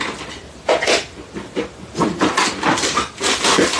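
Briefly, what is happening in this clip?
Hands rummaging through craft supplies on a desk while looking for a waterproof black ink pad: a string of irregular clicks, light knocks and rustling.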